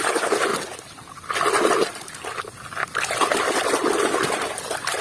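Muddy water sloshing and splashing in a basin as a hand scrubs a plastic toy under the surface, in three uneven surges, the last and longest from about three seconds in.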